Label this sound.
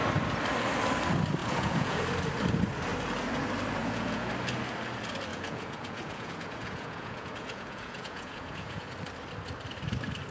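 street traffic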